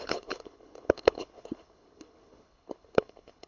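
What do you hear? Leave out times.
Scattered sharp clicks and short rustles of handling noise on a rifle-mounted night-vision scope recorder.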